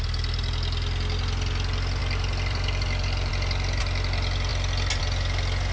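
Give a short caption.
Ford 8N tractor's four-cylinder flathead engine running at a steady idle.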